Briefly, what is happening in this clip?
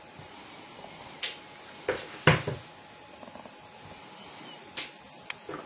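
Rubber stamp being inked and pressed down onto acetate on a tabletop: a scattered series of sharp taps and knocks.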